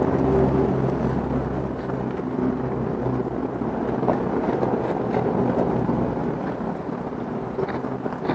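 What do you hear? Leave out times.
A steady low engine drone, slowly fading, with a few faint light clicks.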